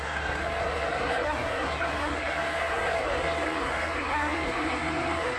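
Onboard running sound in the motor car of a JNR-built 115 series electric multiple unit: steady rumble of wheels on rail under several steady whining tones from the traction motors.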